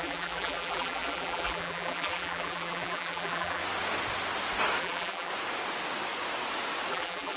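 Rainforest ambience: a steady high-pitched insect drone over an even hiss, with a faint low hum underneath.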